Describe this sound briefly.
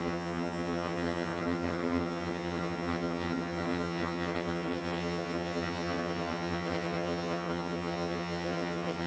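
Heavy-lift crane helicopter flying close by, its rotor and turbine noise steady and unbroken, with a thin high whine over it, heard from inside a car.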